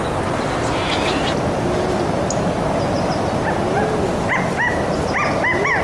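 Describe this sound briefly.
Male California quail giving contact calls: quick series of short, arched notes in two bouts.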